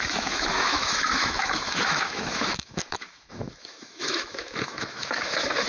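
Goats crowding right against the microphone: fur brushing and rustling noise with scattered clicks and knocks, briefly quieter about two and a half seconds in.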